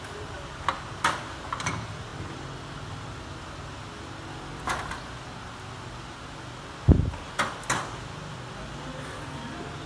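Parts of a dismantled automatic transmission clinking and knocking against each other and the steel bench top as they are pulled out by hand: about eight sharp knocks, the heaviest a dull thump about seven seconds in.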